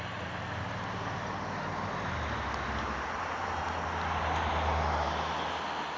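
Low, uneven rumble of wind buffeting the camera microphone, with a hiss that swells to a peak about four and a half seconds in and then eases.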